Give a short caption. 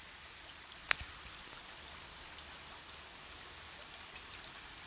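Shallow stream water trickling steadily over stones.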